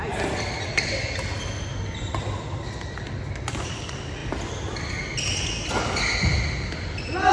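Badminton rally in a large hall: several sharp racket hits on the shuttlecock, spread a second or so apart, over players' voices, with a loud call near the end.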